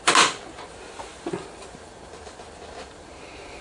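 Power-supply circuit board being slid off the metal back panel of an LCD television: one sharp clack about a third of a second in, followed by a couple of faint handling clicks.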